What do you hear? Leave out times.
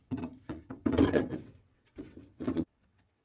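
Handling knocks and scrapes as a red plastic tub is set down on a wooden tabletop and a rusted Adrian steel helmet is laid into it, a string of separate thuds and rubs.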